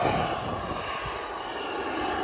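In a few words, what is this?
model jet engine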